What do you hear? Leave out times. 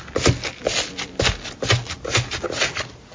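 Thick pink slime being pressed, squeezed and stretched by hand, giving dense irregular crackling and popping with short squelches.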